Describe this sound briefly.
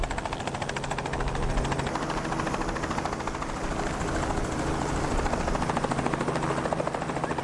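Light two-bladed helicopter running on the ramp: a rapid, steady rotor chop over a low engine hum.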